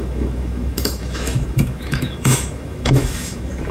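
A computer mouse clicking several times, the clicks under a second apart, as buttons are pressed on an on-screen calculator. The loudest click comes a little past halfway. The last click is followed by a short soft hiss.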